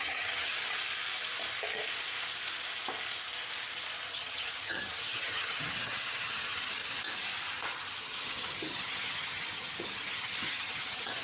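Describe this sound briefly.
Ground chili, garlic and shallot spice paste frying in hot oil in a metal wok, sizzling steadily, with many short scrapes and taps of a spoon and metal spatula against the wok as it is added and stirred.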